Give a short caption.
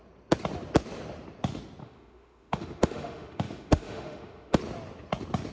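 Aerial fireworks display.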